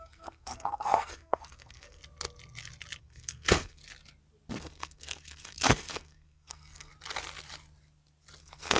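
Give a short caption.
Glossy gift-wrap paper and silver metallic foil being torn open and crumpled by hand: irregular crinkling and crackling.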